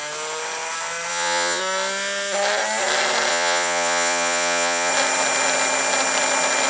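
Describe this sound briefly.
Small brushed DC can motor spinning unloaded under pulse-width-modulated drive, with a whine whose pitch follows its speed.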